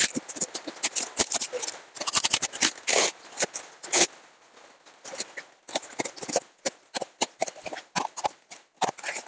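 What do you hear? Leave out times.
Packing tape and cardboard being cut with a utility knife and torn off by hand: a quick, irregular run of crackling, ripping and scraping.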